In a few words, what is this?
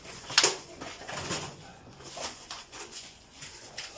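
plastic packaging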